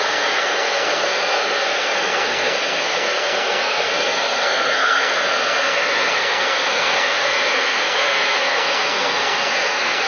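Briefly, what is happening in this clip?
Ovente handheld hair dryer running steadily, a constant loud whoosh of blown air.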